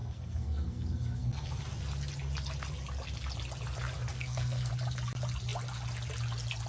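Thin streams of water falling from leaking pipes into a pond, splattering and trickling on the surface, beginning about one and a half seconds in, over a steady low hum.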